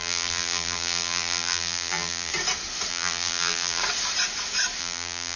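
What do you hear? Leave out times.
Onion paste sizzling as it fries in hot oil in an aluminium kadai, with a spatula scraping and tapping against the pan as it is stirred.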